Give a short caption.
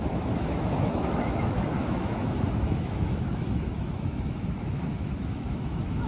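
Heavy ocean surf breaking and washing up the beach: a loud, continuous rush that swells and eases with each set of waves.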